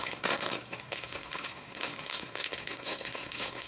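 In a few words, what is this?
paper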